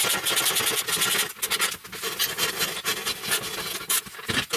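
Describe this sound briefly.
Hand-cranked roller pipe bender rolling a steel tube.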